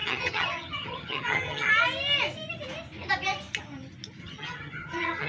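Children's voices: kids talking and calling out, high-pitched and lively, with one sharp click about three and a half seconds in.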